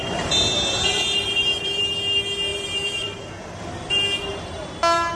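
Vehicle horns honking in road traffic: a short toot, then one horn held for nearly three seconds, another brief toot, and a different, lower horn near the end, over a steady hum of traffic.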